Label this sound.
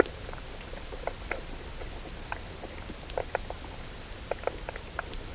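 crab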